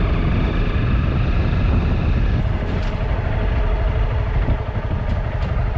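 Honda CRF250 Rally's single-cylinder four-stroke engine running steadily as the bike rides along a dirt track, with a few faint clicks over it.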